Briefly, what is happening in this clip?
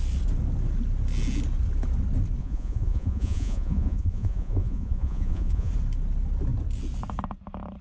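Low rumble of wind buffeting the microphone on the open boat deck.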